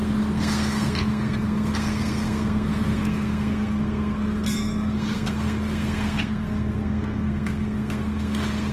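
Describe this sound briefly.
Diesel engine of a concrete truck running at a steady speed with a constant hum, with scattered clicks and knocks over it.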